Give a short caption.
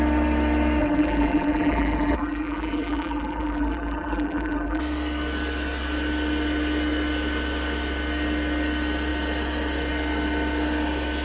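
Truck-mounted mortar pump running with a steady mechanical whine over a low hum.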